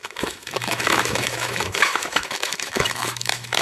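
Inflated latex modelling balloons rubbing and squeaking against each other and the hands as a long black balloon is twisted and wrapped around yellow balloon bubbles, in quick irregular bursts.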